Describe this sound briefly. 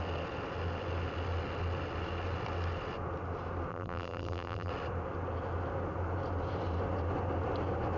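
Rolls-Royce Trent 7000 turbofans of an Airbus A330-900neo at taxi thrust: a steady rumble and hiss that slowly fades.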